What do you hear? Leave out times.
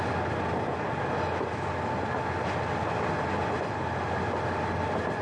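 KiHa 40 diesel railcar running steadily along the line.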